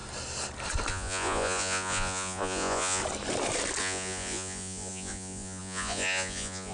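Shallow seawater sloshing and splashing in small irregular bursts as hands lower and hold a sea bass in the water to release it.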